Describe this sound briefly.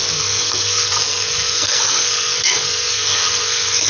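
Cauliflower florets frying in an onion-and-spice masala in an aluminium kadai: a steady sizzle with the scrape and clink of a metal spoon stirring.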